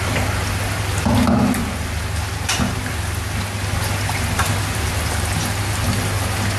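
Battered grass-carp pieces shallow-frying in oil over medium heat, sizzling and bubbling steadily during a first, light fry. About one and a half seconds in come two sharp knocks of chopsticks against the pan, over a steady low hum.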